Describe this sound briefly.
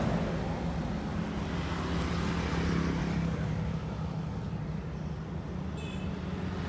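Roadside traffic: motor vehicle engines running and passing.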